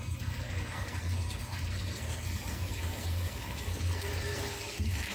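A submersible sump pump runs in a sealed, airtight sump basin, pumping the basin empty. It makes only a quiet, steady low hum with a faint rush of water. About four and a half seconds in there is a single thump and the hum drops away as the pump cycles off.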